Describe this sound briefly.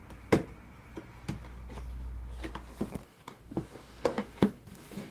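Empty cardboard cereal box knocking and scraping as a cat plays with its head inside it: scattered irregular knocks.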